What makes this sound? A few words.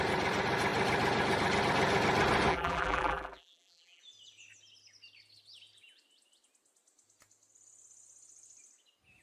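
toy motor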